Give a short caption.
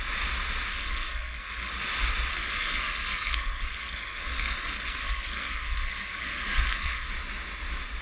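Wind rushing over a helmet-mounted camera and knobbly tyres rolling on a dirt trail during a fast mountain-bike descent, with frequent low thuds from bumps and roots.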